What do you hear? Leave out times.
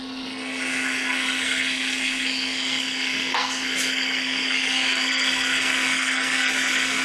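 Hot-air rework station blowing steadily onto a phone logic board, reflowing a newly placed charging IC, with a constant hum beneath.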